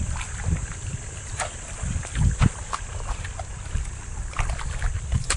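Wind buffeting a phone's microphone as an uneven low rumble, with a few faint scattered clicks and a steady faint high hiss.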